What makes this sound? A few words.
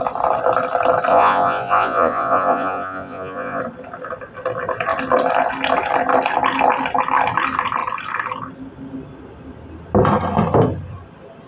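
pouring liquid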